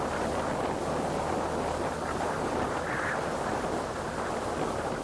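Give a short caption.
Water rushing and splashing against the hull and bow of an outrigger boat moving fast, with wind buffeting the microphone.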